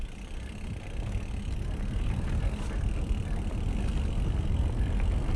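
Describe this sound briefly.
Mountain bike rolling down a dirt and gravel forest trail: steady tyre noise and low rumble.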